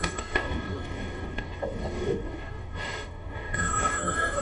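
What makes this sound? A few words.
telephone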